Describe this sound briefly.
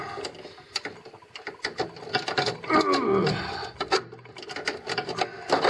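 Side cutters nipping and clicking on metal fittings inside a steel switch-fuse cabinet, cutting a slot to stop eddy currents.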